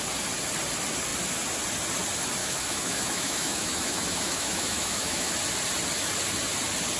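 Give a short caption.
Steady rush of a mountain brook cascading down over rock ledges in a series of small waterfalls.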